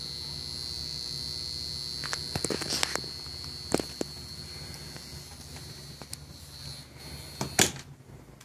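Schiit Magni's plug-in AC adapter buzzing with a steady mains hum and a high-pitched whine, which the owner takes for a defective adapter. A few clicks come as it is handled, then a loud click about seven and a half seconds in as it is pulled from the outlet, and the whine stops.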